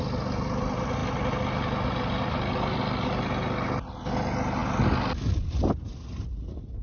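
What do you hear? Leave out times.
A motor running steadily with a constant low hum and hiss.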